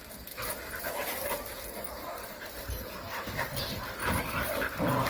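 Jindo dogs panting while they play-fight on grass. Their sounds get louder from about four seconds in.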